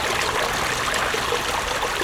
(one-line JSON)
{"title": "Yongxing Rd., Xindian Dist., New Taipei City - Water sound", "date": "2012-02-21 14:47:00", "description": "Water sound\nZoom H4n+Rode NT4", "latitude": "24.94", "longitude": "121.54", "altitude": "49", "timezone": "Asia/Taipei"}